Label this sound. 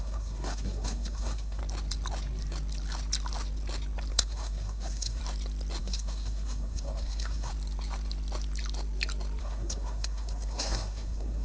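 chewing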